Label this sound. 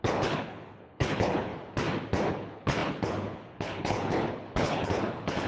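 fireworks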